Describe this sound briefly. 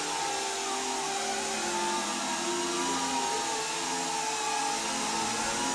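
Small 7.4 V quadcopter's motors and propellers whining as it hovers, the pitch wavering up and down as the throttle is worked.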